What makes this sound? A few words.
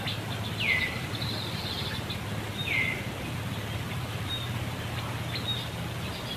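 bird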